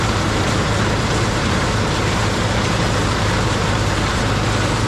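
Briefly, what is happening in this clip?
John Deere 820 tractor engine running steadily under load, pulling a New Holland 489 haybine mower-conditioner as it cuts sorghum-sudangrass.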